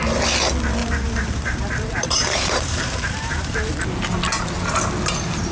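Ducks quacking in the background in short runs of calls, while a metal spatula scrapes and knocks against a steel kadai of cooked rice. The spatula clatters are loudest about two seconds in.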